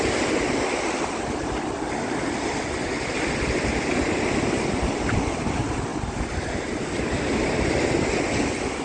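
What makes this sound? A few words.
sea waves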